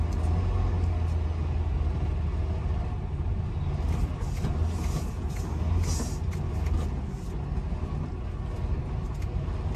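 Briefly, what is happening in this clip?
Semi-truck engine and cab noise, heard from inside the cab as the truck rolls slowly: a steady low rumble.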